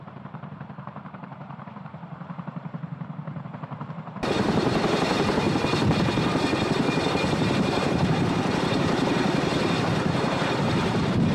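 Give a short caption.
CH-47 Chinook tandem-rotor helicopters hovering and lifting off: steady rotor and turbine engine noise.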